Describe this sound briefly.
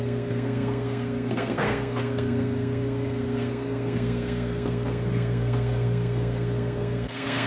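Steady machine hum in a bakery workroom.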